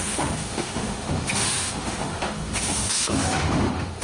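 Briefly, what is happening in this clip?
Refuse truck's Zoeller bin lifter tipping wheelie bins into the rear hopper of a Faun Variopress body on a Mercedes Econic.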